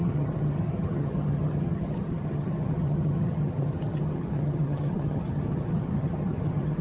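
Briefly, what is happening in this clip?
Steady low rumble of a car driving on an asphalt highway, heard from inside the cabin: engine and tyre road noise at cruising speed, with a few faint clicks.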